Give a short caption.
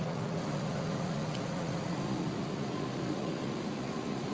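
Cessna 172's piston engine and propeller droning steadily, heard inside the cockpit with the rush of airflow, on final approach to land.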